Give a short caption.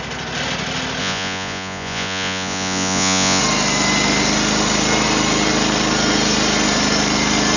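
Wood-Mizer LT35 portable band sawmill running.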